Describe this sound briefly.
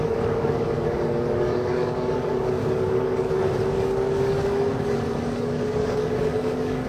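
Porsche track car's engine heard from inside the cabin, pulling hard under acceleration.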